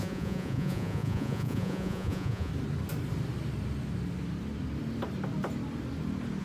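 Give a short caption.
Steady low rumble of street traffic.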